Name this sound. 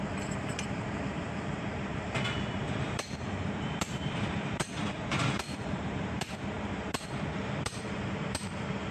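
hammer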